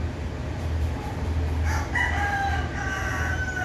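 A rooster crows once, starting about halfway through and ending in a long, drawn-out note, over a steady low hum.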